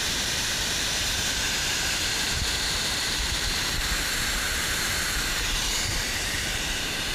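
Small waterfall splashing over a rock ledge into a pool: a steady hiss of falling water. A few low bumps come near the middle, and the sound drops a little about five and a half seconds in.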